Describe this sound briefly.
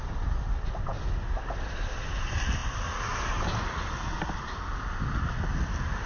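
Wind buffeting the microphone over the low rumble of a slow freight train's cars rolling past.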